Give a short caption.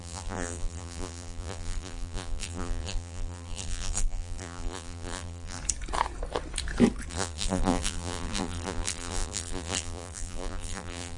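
Chewing and biting, a stream of short irregular mouth clicks, as beef bone marrow in spicy sauce is scooped from the bone with a spoon and eaten.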